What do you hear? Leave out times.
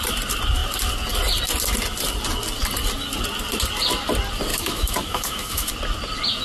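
Scattered knocks and taps from hand building work with wood, over a steady high drone.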